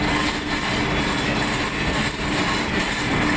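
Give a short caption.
Steady machinery din of a ship's engine room, with a constant hum running through it.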